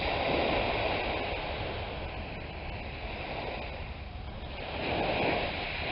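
Small waves breaking and washing over a shingle beach, the surf swelling twice, about half a second in and again near the end, over a steady low rumble of wind on the microphone.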